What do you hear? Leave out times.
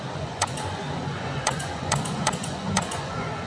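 Computer mouse buttons clicking: about nine short, sharp clicks spread unevenly, several in quick press-and-release pairs.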